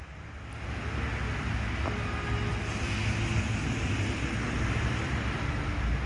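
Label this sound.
bus engine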